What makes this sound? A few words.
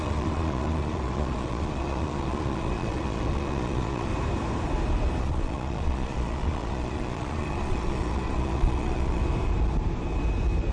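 airliner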